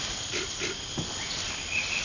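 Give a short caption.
Insect chorus of steady high trills over a hiss.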